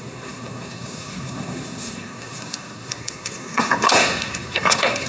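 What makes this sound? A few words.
tools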